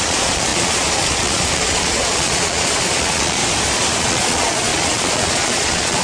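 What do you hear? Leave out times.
Steady rushing of a shallow stream running over rocks and small cascades.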